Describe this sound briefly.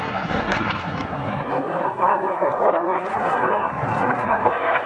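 Fighter jet engine roaring loudly as the jet passes, with a ragged crackle.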